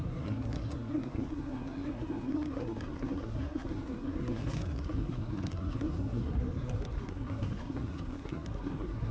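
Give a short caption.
Steady ride-along noise of a bicycle rolling through city streets.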